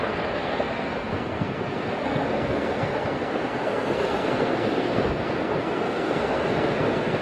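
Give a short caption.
Electric-locomotive-hauled passenger train passing close by.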